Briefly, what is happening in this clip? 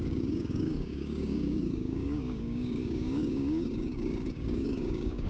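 Dirt bike engine running close to the microphone, its pitch rising and falling several times as the throttle is worked.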